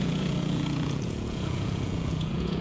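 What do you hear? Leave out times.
Motorcycle engine running under load on a rough dirt trail, its pitch rising and falling as the throttle is worked.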